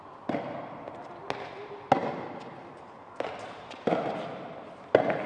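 A tennis ball being hit back and forth with children's rackets and bouncing on an indoor court: about six sharp knocks at irregular intervals of roughly a second, with a few lighter taps between them, each knock echoing in the large hall.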